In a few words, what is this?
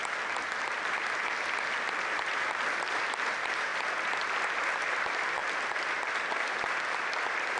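audience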